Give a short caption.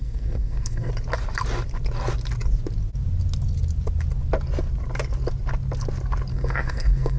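Close-miked chewing and biting of macaroni and cheese and a biscuit, with many small wet mouth clicks, over a steady low rumble.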